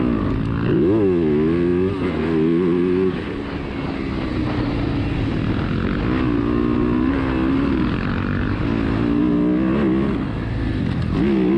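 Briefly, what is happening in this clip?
2023 Yamaha YZ250F's 250 cc four-stroke single-cylinder engine being ridden hard on a motocross track, the revs climbing and dropping back over and over as the throttle is worked on and off.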